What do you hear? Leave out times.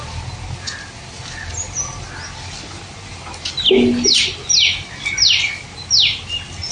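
Small birds chirping.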